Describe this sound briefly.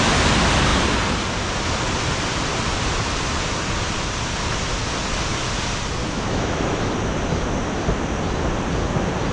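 Mountain stream rushing over boulders and rapids: a steady, dense rush of water.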